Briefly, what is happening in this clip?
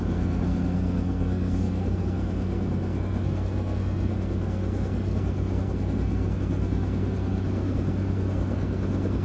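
Helicopter engine and main rotor running, a loud steady drone with a low hum.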